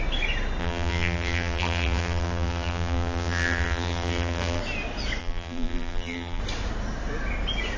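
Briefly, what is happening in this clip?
Small birds chirping in short, scattered calls over a steady outdoor background hiss.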